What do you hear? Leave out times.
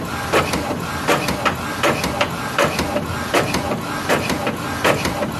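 Epson inkjet all-in-one printer printing a page.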